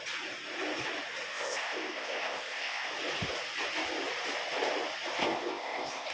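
Steady rushing noise, with a few faint low knocks from handling about halfway through and again near the end.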